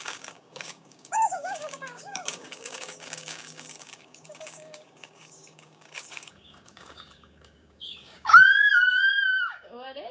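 Crinkling and crackling of a small plastic toy packet being torn open and handled. Near the end a young child gives one long, high-pitched excited squeal, the loudest sound.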